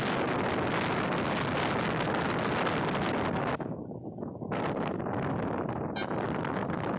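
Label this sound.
wind noise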